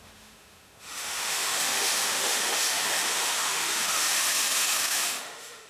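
Hand-held hair dryer blowing onto the hair: a steady rush of air that comes up about half a second in, runs for about four seconds, then winds down.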